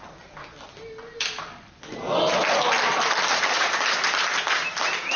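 Table tennis rally: the ball clicks sharply off bats and table a few times over about two and a half seconds. Then spectators applaud loudly as the point ends.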